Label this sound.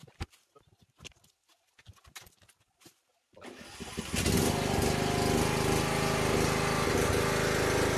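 lawn mower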